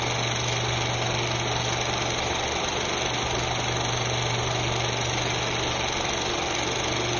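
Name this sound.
film noise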